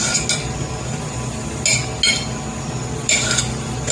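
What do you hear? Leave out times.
Cutlery and ceramic dishes clinking: a utensil knocks and scrapes against plates and bowls while fruit pieces are served out, a dozen or so separate clinks at irregular gaps.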